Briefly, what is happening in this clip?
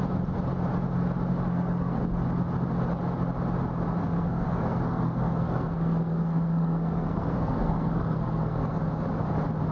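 A V8 car cruising at motorway speed: a steady low engine drone over constant tyre and road noise.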